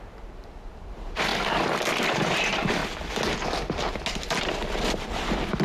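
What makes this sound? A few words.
breaking branches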